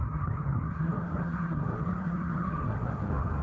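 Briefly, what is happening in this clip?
Motorcycle engine running steadily at road speed, heard from the rider's seat, under a continuous rush of wind and tyre noise.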